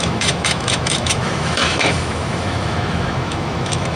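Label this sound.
handling clicks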